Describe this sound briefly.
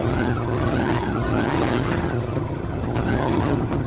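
1000 hp LSX 376 twin-turbo V8 in a Nissan Silvia S14, heard from inside the cabin, revving hard again and again.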